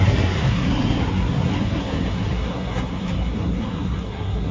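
A motor vehicle's engine running with a low hum, fading over the first couple of seconds and then going on faintly.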